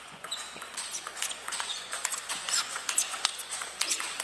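Table tennis rally: the ball clicking off the bats and the table in quick succession, the hits coming thicker from about half a second in.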